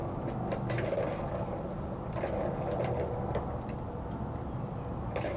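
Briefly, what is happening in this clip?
Plastic ball rattling and knocking around a cat's circular track toy as a kitten bats at it: irregular clicks and knocks.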